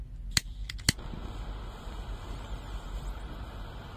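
Gas lighter or torch clicked twice, about half a second apart, then a faint steady hiss of gas burning on from the second click: a flame lit to heat a thermocouple probe.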